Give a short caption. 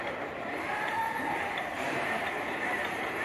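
Indistinct voices and general chatter in a large public hall, steady throughout.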